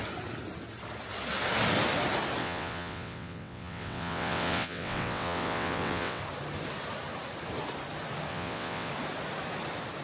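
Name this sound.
sea waves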